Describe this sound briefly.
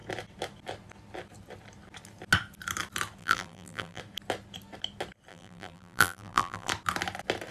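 Wet chalk coated in chalk paste being bitten and chewed: dense runs of crisp crackling crunches.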